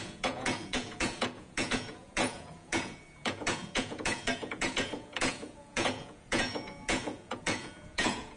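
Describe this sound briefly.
Repeated hammer blows on steel at the rotor shaft of a sand-grinding hammer mill, with a steel rod held against the shaft hub as a drift to free it for a blade change.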